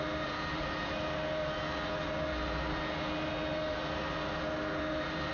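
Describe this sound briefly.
A Shapeoko CNC router's spindle router running at speed and cutting into an MDF sheet as the gantry moves: a steady whine with a hiss of cutting, unbroken throughout.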